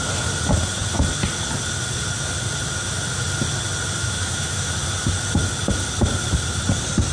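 Dull thumps and knocks of rubber being pushed and slapped as an inner tube is worked into a truck tyre by hand and foot. A few come about a second in and a quicker run in the last two seconds, over a steady background hiss.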